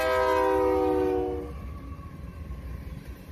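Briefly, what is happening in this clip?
Union Pacific freight locomotive's air horn sounding the grade-crossing signal: two long blasts, a short one and a final long blast. The horn is a steady multi-note chord. After the last blast the train rolls by with a rumble and clatter of wheels on rail.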